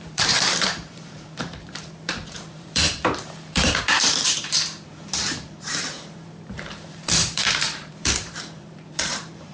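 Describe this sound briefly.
Cofra steel-toe safety boots stomping on a plastic toy on a tile floor: irregular sharp cracks and crunches of plastic breaking, with clacks of the soles and loose fragments on the tiles.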